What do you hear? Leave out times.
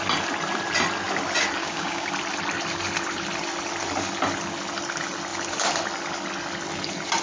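Samosas deep-frying in hot oil: a steady sizzle and bubbling, with a few light taps of a plastic slotted spoon against the pan as they are lifted out.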